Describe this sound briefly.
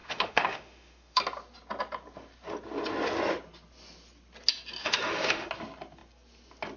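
A small bench vise being handled and reassembled by hand.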